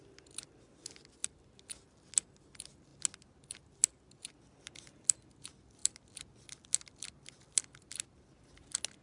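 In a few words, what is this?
lock pick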